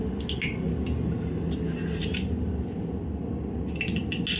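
Steel ladle stirring thick ghavan batter in a steel pot: soft squelching of the batter with a few light clinks of the ladle against the pot, the sharpest shortly before the end.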